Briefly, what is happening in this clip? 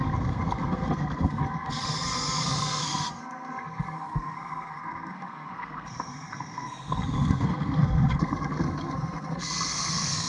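Scuba regulator breathing underwater.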